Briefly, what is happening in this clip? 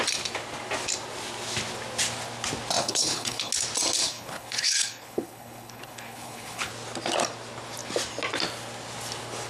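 Metal bar clamps clinking and clattering as they are handled and set, with the sliding jaw clicking along the bar as it is tightened down onto a wooden pad.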